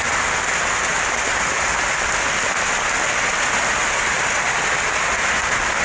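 Heavy rain falling steadily on a flooded, muddy street, an even hiss with no distinct events.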